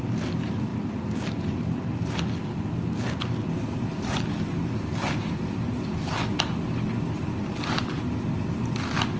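A kitchen knife chopping through romaine lettuce on a cutting board: a crisp crunch and a knock of the blade on the board, about once a second.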